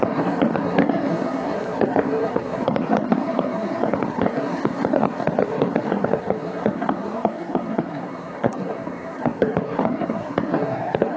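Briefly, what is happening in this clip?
Fireworks display.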